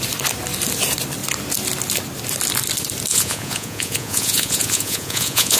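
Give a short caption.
Twist-wrapped mini Mars bar wrapper crinkling and crackling in irregular, quiet bursts as fingers untwist it and peel it back from the chocolate.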